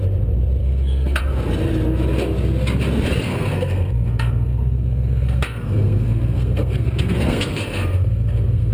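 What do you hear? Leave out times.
A 454 big-block Chevy V8 engine running under shifting load as it drives a seven-ton steel walking machine on Klann-linkage legs, with repeated metal clanks and scrapes from the moving legs and feet.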